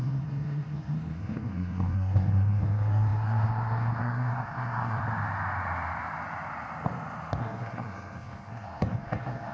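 A car's engine running close by, then tyre noise swelling as the car goes past. Over it come sharp bangs from an aerial fireworks display: one about two seconds in and a few more near the end.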